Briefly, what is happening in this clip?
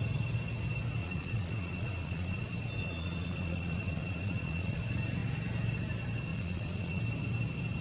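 Forest insects droning.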